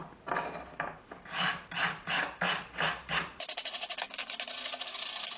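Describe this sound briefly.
A small wire brush scrubbing rust off a corroded pocket-knife blade.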